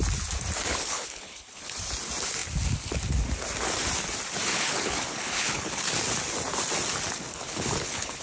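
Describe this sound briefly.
Walking through low shrubs and small spruce: steady rustling of branches and footsteps through brush, with a few low rumbles on the microphone.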